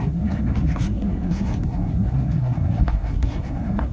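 Stylus scratching and tapping faintly on a drawing tablet as a word is handwritten, over a steady low hum.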